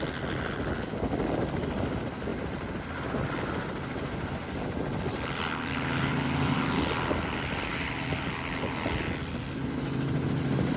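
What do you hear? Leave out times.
Robinson R44 helicopter running close by, low over the ground: the main rotor beats over the drone of its six-cylinder Lycoming piston engine.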